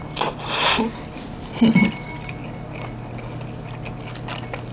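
A person eating cold noodles in broth (mul-naengmyeon): a short slurp in the first second, a louder brief sound about two seconds in, then quiet chewing with small wet clicks.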